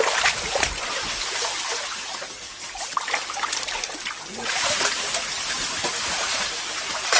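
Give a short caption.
Water splashing and trickling, rising in a few louder surges.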